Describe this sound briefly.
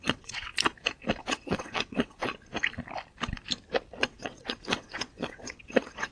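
Close-miked chewing of mushrooms in spicy sauce.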